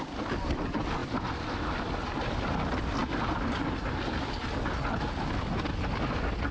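Full-suspension mountain bike (Santa Cruz Nomad V5) descending a dirt trail, heard from the rider's action camera: a steady rumble of tyres over the ground and wind on the microphone, broken by many small knocks and rattles from the bike over bumps.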